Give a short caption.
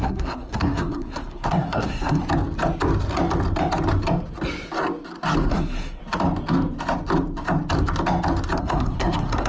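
Hands working at a washing machine's drain pump and rubber drain hose: irregular scraping, rubbing and clattering of plastic and metal parts while the blockage is cleared.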